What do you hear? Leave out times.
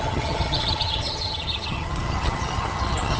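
Low rumble of a heavy lorry moving slowly on a gravel track.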